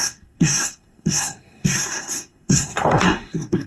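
A small hand brush drawn repeatedly through rooted alpaca fibre, about five scratchy strokes, the one near the end the loudest.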